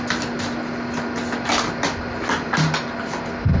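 A tarot deck being shuffled by hand: a string of soft, short card flicks and snaps at irregular intervals.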